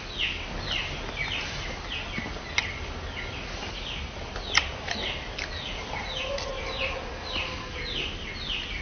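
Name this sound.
bird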